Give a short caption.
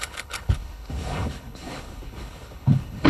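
Someone climbing into a car seat: rustling and small knocks.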